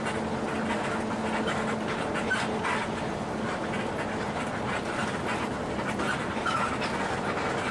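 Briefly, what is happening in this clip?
Steady cabin noise inside a moving Mercedes-Benz 1521 intercity bus: engine and road noise with many small, constant rattles and clicks from the bus interior.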